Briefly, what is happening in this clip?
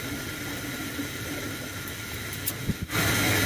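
Curry gravy simmering in a frying pan: a low, steady hiss with a faint hum.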